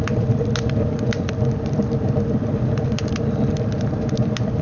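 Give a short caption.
Wood fire burning hard in the firebox of an Anevay Frontier Plus steel camping stove, stoked up hot: a steady low rumble of the draft with frequent sharp crackles and pops from the burning logs.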